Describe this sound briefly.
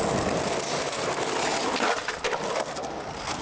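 Skateboard wheels rolling over paving stones and asphalt, a steady gritty rolling noise, with a few sharp clacks of the board striking the ground.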